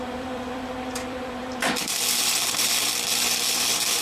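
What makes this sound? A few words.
welder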